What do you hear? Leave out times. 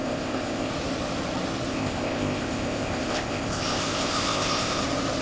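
Small tabletop coral band saw running with a steady motor hum, its blade cutting through Duncan coral skeleton in repeated passes.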